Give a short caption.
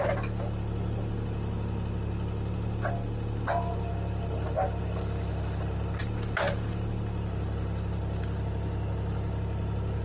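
Bobcat T300 skid steer's diesel engine running steadily while its grapple handles logs. Scattered sharp knocks and clanks of wood and metal break in.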